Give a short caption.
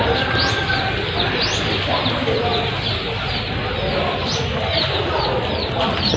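Small birds chirping over a steady outdoor background.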